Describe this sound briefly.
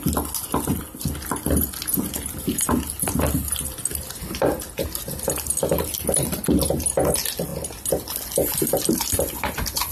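Husky puppy chewing and gnawing a raw chicken drumstick, bone and all.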